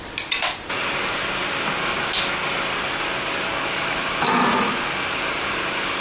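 Light clicks and taps of a plastic heat-gun holder being handled and set against the rework station's case, with one short louder rustle later, over a steady faint hiss.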